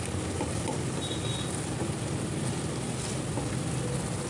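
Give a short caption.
Potato and cauliflower sabzi sizzling in a nonstick kadai as it is stirred with a wooden spatula, a steady sizzle broken by a few sharp taps of the spatula against the pan.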